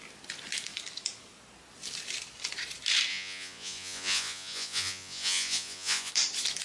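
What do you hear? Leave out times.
Pink slime mixed with chocolate sprinkles being squished, kneaded and pressed by hand, giving faint, irregular crackly sounds as it is pulled and squeezed.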